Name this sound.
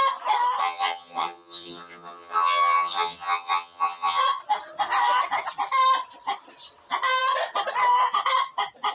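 chicken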